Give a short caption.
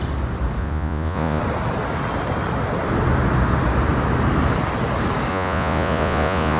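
Steady outdoor street background noise while walking with the camera.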